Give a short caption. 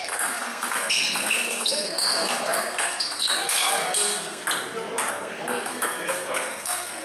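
Table tennis ball clicking back and forth between paddles and the table in rallies: runs of sharp, quick clicks with short gaps between points.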